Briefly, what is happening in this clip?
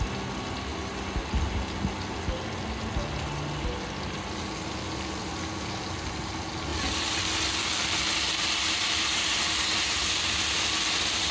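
Chicken and onion frying in a nonstick pan on an induction cooktop.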